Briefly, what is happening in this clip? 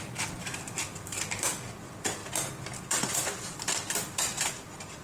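Scissors snipping through a sheet of paper: a quick, uneven run of short, crisp cuts.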